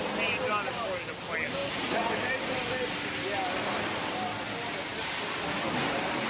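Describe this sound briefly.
Indistinct voices of several people talking over a steady, noisy industrial-hall background with a low hum.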